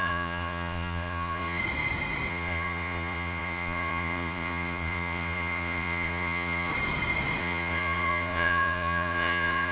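METRO Blue Line light rail train, a Bombardier Flexity Swift car, running into a station platform and slowing: a steady rumble of wheels on rail with a cluster of steady tones at the start, which give way to a single held high whine from about one and a half seconds in until near the end, when the cluster of tones returns.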